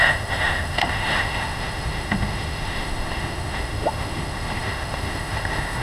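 Steady background of wind and water around a small boat, with one sharp click about half a second in, the loudest sound.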